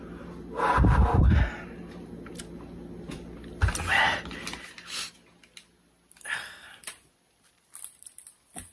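A man's hard breaths blowing across the microphone as he reacts to the burn of superhot peppers: a loud double gust about a second in, then a shorter breath with a brief grunt about four seconds in, followed by a few faint small noises.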